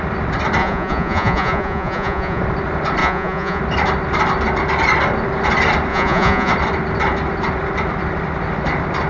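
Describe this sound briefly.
Small off-road vehicle driving over a rough dirt track: its engine runs steadily, with a held engine tone, while the frame and rack rattle and knock over the bumps.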